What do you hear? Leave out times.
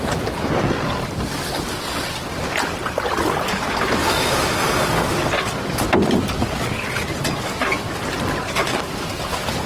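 Wind on the microphone over a steady outdoor wash of noise, with a few sharp knocks.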